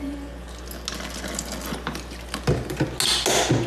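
Thin plastic water bottle and jug being handled while alcohol is poured into the bottle: a run of light crackles and clicks, then two louder plastic knocks about three seconds in.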